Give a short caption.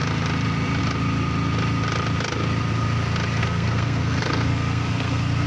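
Auto-rickshaw engine running steadily on the move, heard from inside the cabin: a loud low hum with a steady high whine and light rattles.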